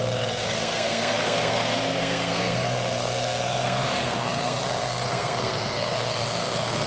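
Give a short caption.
Lifted pickup truck's engine running hard and revving as it churns through deep mud.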